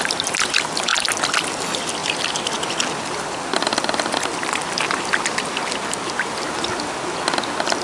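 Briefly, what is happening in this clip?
Mute swans dabbling at bread in the water.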